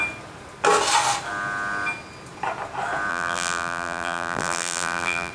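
A steady electrical buzz sounds twice, briefly and then for about two seconds. A sharp clatter comes about a second in, and a few short rustles follow.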